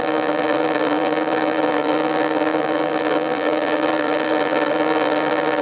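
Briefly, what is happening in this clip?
Sherline mini mill running with a dovetail cutter milling a dovetail into a steel block: a steady motor and spindle whine over the noise of the cut.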